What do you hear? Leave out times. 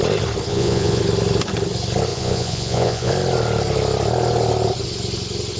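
Cicadas buzzing steadily and high-pitched.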